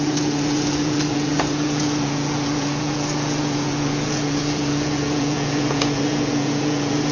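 Steady low hum of a running appliance, with a few faint clicks.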